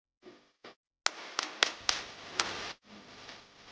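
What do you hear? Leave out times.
Silicone spatula stirring a thick mashed-potato and egg batter in a bowl: wet scraping in short bursts, with several sharp taps against the bowl.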